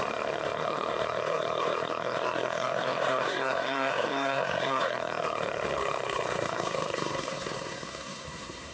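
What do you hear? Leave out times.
1926 Federal type 2 siren.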